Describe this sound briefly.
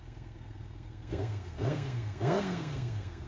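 A motorcycle engine idling, with repeated quick throttle blips in three clusters, each rev climbing sharply and dropping back to idle.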